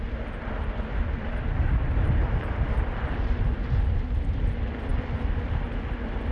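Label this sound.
kick scooter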